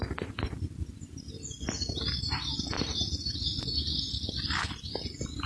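Woodland songbirds: one sings a phrase of rapidly repeated, downward-sweeping notes lasting about three seconds, starting about one and a half seconds in, while other birds call in the background. A few sharp clicks fall near the start and in the middle.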